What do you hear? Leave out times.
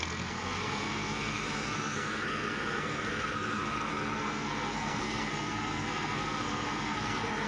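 Massey Ferguson tractor's diesel engine running steadily under load as it drives a PTO rotary tiller modified into a bed former, cutting into the soil.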